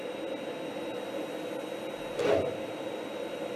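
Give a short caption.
Steady in-flight cockpit noise of an F-16M fighter: the rush of the jet engine and airflow, with a faint steady hum and a thin high tone.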